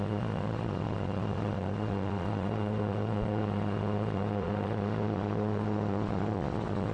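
Airboat engine and propeller running steadily: a loud, even drone that doesn't change pitch.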